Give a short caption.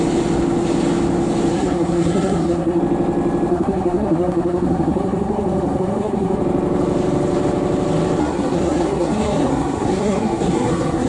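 LG AiDD Steam direct-drive washing machine in its interim spin: the drum spins steadily with a constant motor hum and whine.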